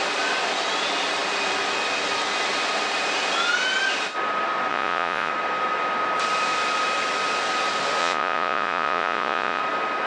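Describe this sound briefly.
Tea-processing machinery running, with conveyor belts and rollers making a steady, dense mechanical noise.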